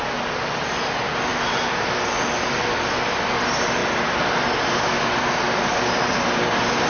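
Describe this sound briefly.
Class 92 electric locomotive drawing a freight train slowly past, its traction equipment giving a steady hum of several held tones over the rumble of the train. It grows louder as the locomotive comes closer.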